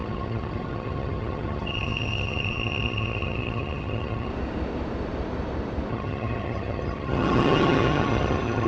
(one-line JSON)
{"title": "Paraguay, Montevideo, Departamento de Montevideo, Uruguay - Montevideo - Uruguay - Estación Central General Artigas", "date": "2000-10-18 14:00:00", "description": "Montevideo - Uruguay\nEstación Central General Artigas\nAmbiance départ d'un train", "latitude": "-34.90", "longitude": "-56.19", "altitude": "14", "timezone": "America/Montevideo"}